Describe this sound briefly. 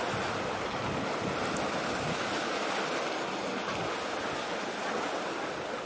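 Wind rushing on the microphone over the wash of the sea, a steady noise with no engine or horn standing out.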